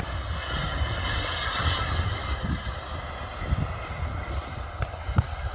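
CARF Ultra Flash Evo radio-controlled jet's model turbine engine whining in flight, swelling about one and a half seconds in and then easing off, over a gusty wind rumble on the microphone. A couple of sharp knocks near the end.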